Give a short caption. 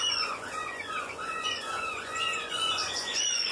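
Caged European goldfinches chirping and calling at the nest, a busy mix of short chirps, repeated arched notes and trills.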